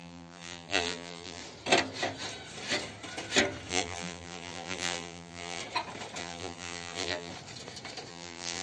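Irregular knocks, scrapes and rustling of old wooden boards and dry debris being handled in a cramped gap, with a few sharper knocks about a second apart early on, then smaller clicks and rubs.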